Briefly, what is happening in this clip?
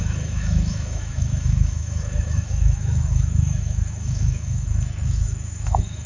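Forest ambience: a steady high-pitched insect call held on one tone throughout, over a low, fluttering rumble, with a few faint clicks.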